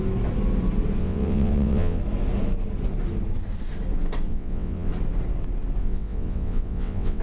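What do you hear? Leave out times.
Zhong Tong LCK6107H bus heard from the driver's cab while driving: a steady low engine drone and road rumble with rattles from the cabin.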